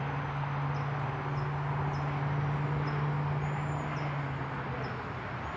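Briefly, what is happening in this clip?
Steady road traffic noise.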